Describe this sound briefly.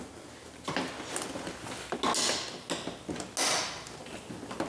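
Irregular plastic clicks, knocks and creaks as a Toyota Tundra's front bumper cover is pried and pulled outward at the fender well against its tight retaining clips.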